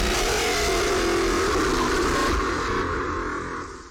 Sound effects > Other
This sound was made as a test, but it's spooky Tags are : Loud Spooky creepy scary Horror Thrill Terrifying Nightmare Haunted Terror
terror, creepy, terrifying, nightmare, haunted, loud, horror, spooky, scary, thrill